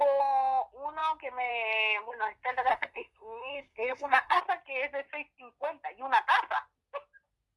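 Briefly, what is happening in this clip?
Women talking and giggling, heard over a phone call.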